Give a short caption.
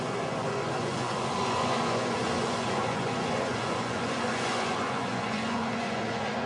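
Several sprint car engines running hard at once, a loud continuous racing din whose pitch rises and falls as the cars go around the dirt oval.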